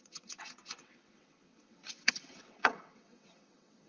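Computer keyboard typing: a quick run of key clicks in the first second, then a few single, louder keystrokes about halfway through.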